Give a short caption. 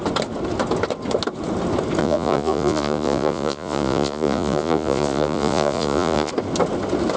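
Rain hitting a vehicle's roof and windows in a dense run of irregular taps, heard from inside the vehicle.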